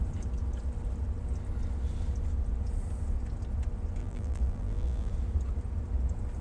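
Steady low electrical hum with faint scattered ticks from a Zenith vacuum-tube AM clock radio warming up on a variac at about 50 volts.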